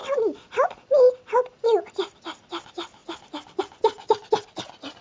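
A woman's frightened whimpering and panting, sped up to a chipmunk-like pitch. It comes as rapid short squeaks, about four to five a second from about one and a half seconds in.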